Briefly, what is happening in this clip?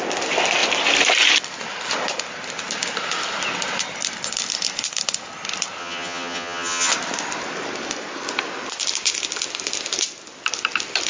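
Small wood fire crackling, with dry leaves and twigs crinkling and snapping as they are handled.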